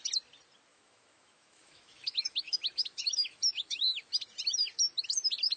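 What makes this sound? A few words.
goldfinch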